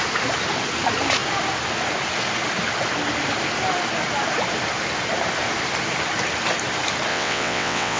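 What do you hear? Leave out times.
Shallow jungle stream running steadily over rocks.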